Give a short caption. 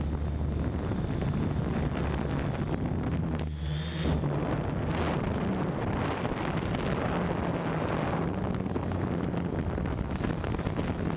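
Quadcopter drone's motors and propellers whirring steadily, the hum shifting in pitch now and then as it manoeuvres, with wind rushing over the microphone.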